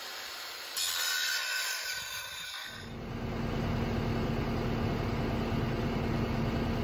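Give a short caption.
Angle grinder with a flap disc grinding old welds off a steel top plate.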